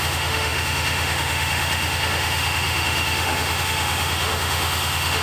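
Diesel locomotive engine idling with a steady, even low throb.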